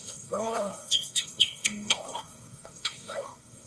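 A baby monkey giving short whimpering cries, with a cluster of sharp high chirps and clicks about a second in.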